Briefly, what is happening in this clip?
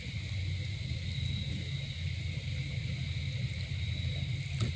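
Steady dusk chorus of insects trilling on two even high pitches, over a low rumble.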